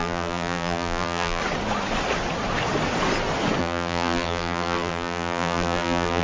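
Wildebeest and zebras splashing and churning through river water as a crowded herd scrambles at the bank, a steady rush of splashes.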